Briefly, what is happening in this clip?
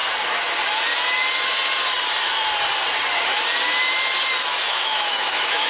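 Corded electric drill running steadily as it deburrs the rivet holes in a steel hornplate.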